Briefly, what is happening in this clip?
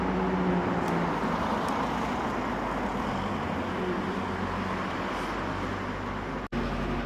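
Road traffic: motor vehicles passing on the road, a steady mix of engine hum and tyre noise.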